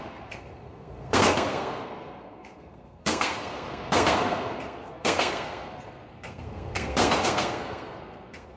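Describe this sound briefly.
Single gunshots from a 7.62×39mm AR pistol, about a dozen at uneven intervals, some in quick pairs. Each shot is a sharp crack with a long echoing tail from the indoor range.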